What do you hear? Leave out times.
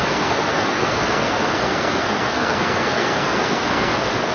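Steady rush of a mountain lake's outlet stream tumbling over rocks.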